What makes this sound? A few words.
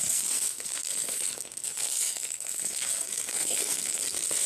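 packaging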